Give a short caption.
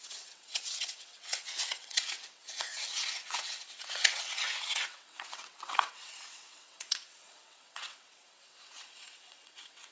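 Sewing thread drawn through a printed paper sheet while the sheet rustles and crinkles in the hands.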